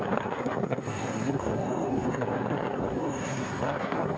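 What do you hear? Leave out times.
Wind rushing and buffeting over the microphone of a moving rider: a loud, steady roar of noise.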